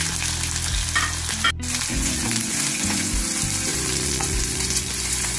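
Freshly added sliced onions sizzling as they fry in hot oil in a non-stick wok, stirred with a wooden spoon that scrapes and taps against the pan.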